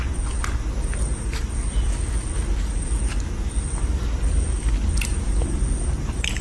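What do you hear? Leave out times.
Eating-show handling sounds: a few short, soft clicks and smacks as flatbread is torn by hand and dipped in curry, over a steady low hum.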